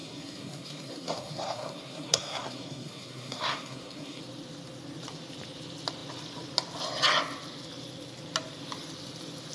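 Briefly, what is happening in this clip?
Chicken frying in a nonstick pan, a steady sizzle.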